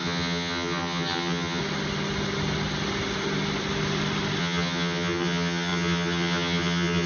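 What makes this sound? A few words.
motor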